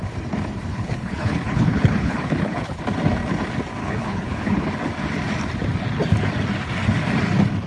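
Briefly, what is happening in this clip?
Dog sled moving over snow: a steady hiss of the runners sliding on the snow.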